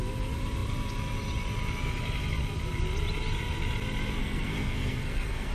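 Electric drivetrains of Axial Honcho and Deadbolt RC rock crawlers whining faintly as they drive through a shallow puddle, over a steady low rumble.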